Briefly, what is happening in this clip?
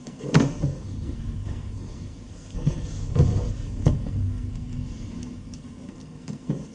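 Scattered light clicks, knocks and rattles of a wire and a length of flexible metal electrical conduit being handled and worked by hand.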